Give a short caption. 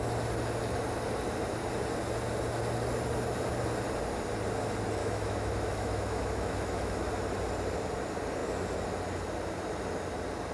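The CSA PS28 Cruiser's Rotax 912 engine and propeller running at low power, heard inside the cockpit during landing and rollout.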